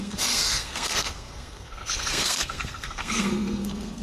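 A dog snuffling and sniffing at close range, pushing its nose at a person's face and hands. There are several short breathy sniffs and huffs, and a low drawn-out moan at the start and again near the end.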